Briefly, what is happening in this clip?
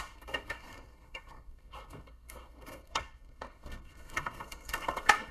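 Ribbon cables being worked loose and unplugged inside an old PC tower: irregular rustling and small clicks and knocks of the cable and its connectors against the sheet-metal case and cards.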